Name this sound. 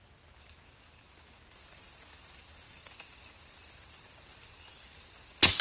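air rifle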